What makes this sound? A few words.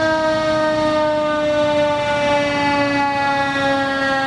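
siren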